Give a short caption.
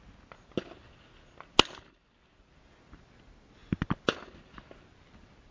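Gunshots.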